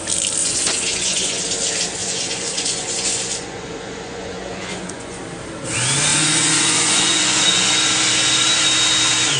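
A sensor faucet in a train restroom sink runs water for about three and a half seconds. About five and a half seconds in, the built-in sensor hand dryer starts up, blowing air with a steady high motor whine for nearly four seconds. Its pitch then falls away as it shuts off.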